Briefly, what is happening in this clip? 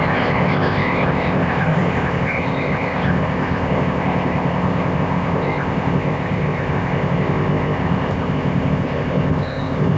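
Diesel-electric locomotives hauling a long freight train slowly over a viaduct, heard from a distance as a steady low engine drone over a constant rumble. Short high bird chirps come now and then.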